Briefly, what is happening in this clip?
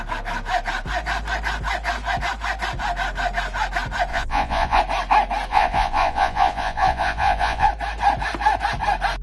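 Hand saws cutting through a wooden board, a thin-bladed coping saw and a hacksaw, with rapid, even back-and-forth strokes. The tone of the sawing shifts abruptly a few times.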